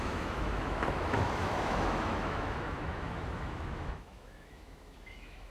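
Street traffic: a car passing close by, a steady rush of tyre and engine noise that cuts off sharply about three and a half seconds in, leaving only quiet ambience.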